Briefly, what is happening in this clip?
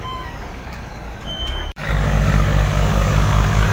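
Diesel engine of a Chao Phraya express boat running under way, loud and throbbing as the boat pulls away through churning water.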